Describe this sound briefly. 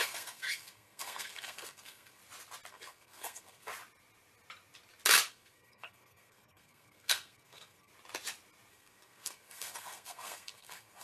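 Hands handling packing materials.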